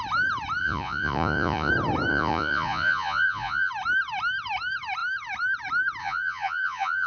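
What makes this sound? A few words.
police siren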